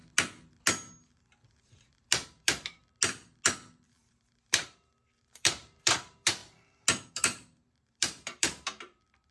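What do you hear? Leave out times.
Hammer blows on metal at the rear leaf spring mount of an EZGO golf cart, driving the bolt through the spring eye and its new bushing. About a dozen and a half sharp strikes come in uneven groups.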